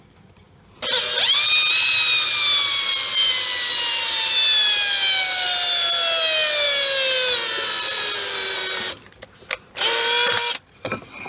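Electric drill boring a small bit into a wooden block, its motor whine falling steadily in pitch over about seven seconds as it slows. It stops, runs again for under a second, and a few sharp knocks follow near the end.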